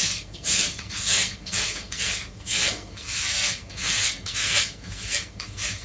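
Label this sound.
razor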